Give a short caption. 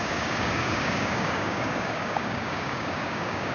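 Ocean surf.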